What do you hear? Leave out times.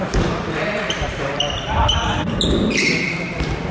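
Futsal being played in an echoing sports hall: the ball is kicked and bounces on the hard floor, with irregular thuds throughout, while players and onlookers shout and call out.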